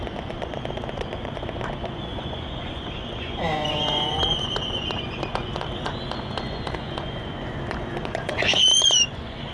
United States Minor Outlying Islands - Laysan albatross dancing ...
Laysan albatross dancing ... Sand Island ... Midway Atoll ... calls and bill clapperings ... open Sony ECM 595 one point stereo mic to Sony Minidisk ... warm ... sunny ... blustery morning ...
December 1997